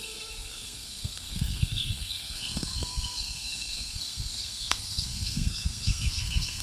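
Several wild birds calling, with short chirps and quick runs of repeated high notes, over wind gusting on the microphone.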